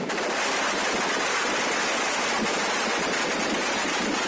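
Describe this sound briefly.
Firecrackers packed inside a burning effigy going off.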